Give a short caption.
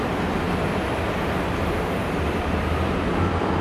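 Pullman coaches rolling slowly past, a steady rumble and hiss of wheels on rail.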